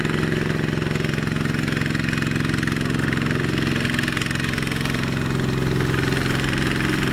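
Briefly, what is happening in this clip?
Two-wheel walking tractor's single-cylinder diesel engine running under load as it hauls a loaded rice trailer through a muddy field.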